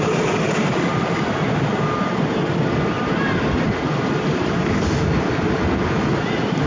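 Diesel-electric locomotive engine running steadily as the locomotive approaches slowly along the station tracks.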